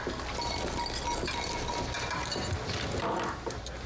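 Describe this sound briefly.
Spoon and ceramic bowls clinking and knocking as they are handled.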